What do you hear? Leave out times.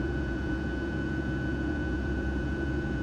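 Rolls-Royce RB211-535E4B turbofan engines of a Boeing 757-200 in flight, heard from inside the cabin beside the engine: a steady deep rumble with a steady high whine over it.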